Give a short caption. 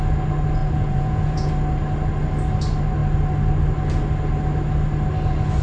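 Pottery wheel running with a steady motor hum while wet clay spins, with a few faint, brief wet squishes from hands working the clay.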